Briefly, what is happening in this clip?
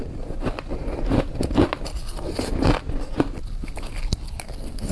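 Mouthfuls of shaved ice crunching between the teeth as they are bitten and chewed, in quick runs of crisp crunches with short pauses between spoonfuls.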